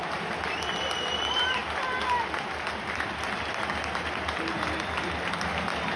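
A football crowd applauding, with sharp hand claps close by standing out over the wider clapping of the stand. A high call cuts through about a second in.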